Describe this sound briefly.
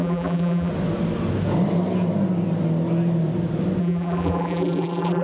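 Several car engines running at low speed in a slow-moving queue through a road tunnel.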